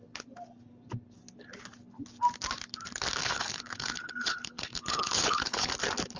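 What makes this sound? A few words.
card pack wrapper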